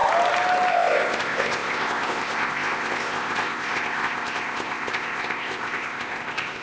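An audience clapping steadily after a speaker is introduced, dense and loud, with two brief high-pitched calls rising over it near the start.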